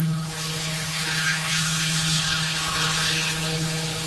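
Tormach 440 CNC mill's spindle running with a steady hum while an end mill cuts an aluminium block, with a hiss from the cut that eases off briefly about half a second in and then returns.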